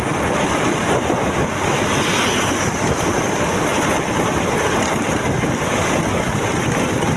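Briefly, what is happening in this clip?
Motorcycle on the move: a steady rush of wind and road noise with the engine running under it.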